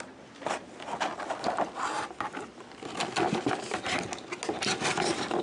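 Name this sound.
plastic toys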